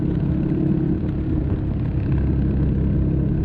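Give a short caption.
ATV engine running loud and steady while riding, its pitch shifting up and down several times.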